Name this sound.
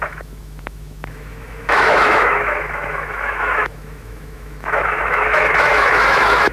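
radio noise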